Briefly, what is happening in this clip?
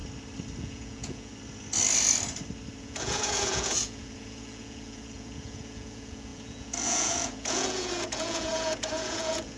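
Compact loader tractor's engine running steadily under load.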